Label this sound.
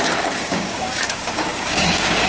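truck engine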